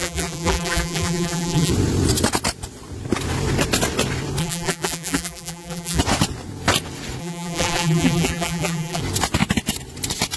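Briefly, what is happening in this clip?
Hitachi pneumatic coil roofing nailer driving nails through asphalt shingles: faint sharp clicks in quick runs of several at a time, with short pauses between runs.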